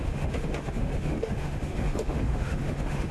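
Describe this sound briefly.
Heavy truck's diesel engine idling steadily.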